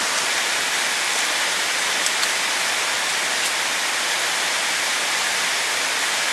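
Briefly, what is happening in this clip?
Steady light rain falling, an even hiss with a few sharper drop ticks here and there.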